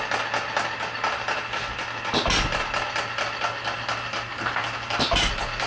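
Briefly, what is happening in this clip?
Red Wing 1/3-scale model hit-and-miss engine running.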